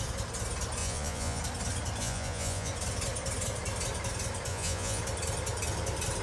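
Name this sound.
car engine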